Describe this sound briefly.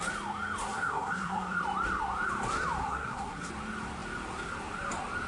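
Emergency vehicle siren on a fast yelp.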